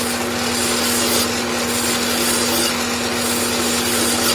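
Hand file rasping against a metal part turning in an Atlas lathe's chuck, deburring it, over the lathe's steady running hum. Both stop abruptly near the end.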